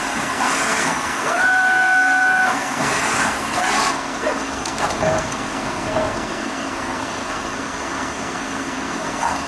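YCM Supermax CNC vertical machining center running its program: a steady mechanical hum with axis drive whines that rise in pitch and then hold as the table moves. The loudest whine comes about one and a half seconds in and lasts about a second, and shorter whines and a few clicks follow.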